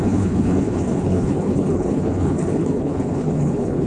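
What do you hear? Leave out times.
Turboprop airliner's cabin noise on the landing roll: engines and propellers running loud and steady, with a low hum.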